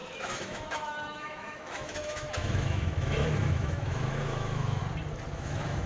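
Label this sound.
motorcycle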